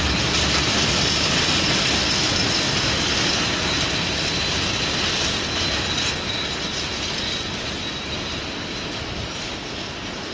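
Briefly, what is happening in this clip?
Freight train's covered bogie wagons rolling past with a steady rumble of wheels on rail.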